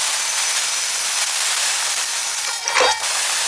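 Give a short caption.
Small cordless angle grinder with a sanding disc running against a cast-iron brake caliper, stripping old paint and rust down to bare metal. It is a steady grinding hiss with a faint whine, broken by a few brief dips where the disc leaves the metal.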